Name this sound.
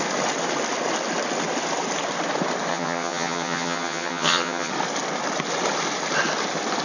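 river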